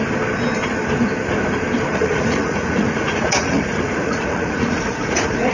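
Shaper machine cutting the internal spline of a built-up cast-iron backhoe planetary ring gear: steady mechanical running of the reciprocating cutter, with one sharp click about three seconds in.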